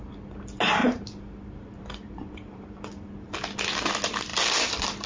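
A single short cough about a second in. From about three and a half seconds in come loud crinkling and crunching noises of someone eating.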